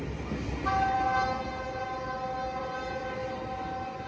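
Metrolink commuter train's horn sounding one long chord of several notes, starting about a second in, over the rumble of bilevel passenger cars rolling past.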